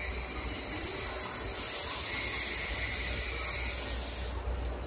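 The Twilight Express train's brakes, making a loud, steady high-pitched hiss with a thin whine on top as the train rolls slowly into the platform. It cuts off about four and a half seconds in.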